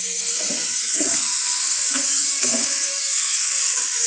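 Karela, onion and tomato frying in a pan on a gas burner, with a steady sizzling hiss as the tomato juice cooks off. A slotted spatula scrapes and stirs through the pan in several strokes.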